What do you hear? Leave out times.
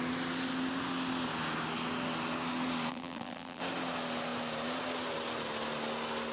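Pro Stock pulling tractor's turbocharged diesel engine at full throttle during a pull.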